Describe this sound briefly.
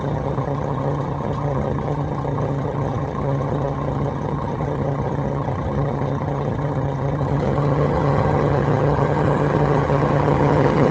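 Detroit Diesel Series 60 diesel engine of an MCI D4000 coach, heard on board, running steadily.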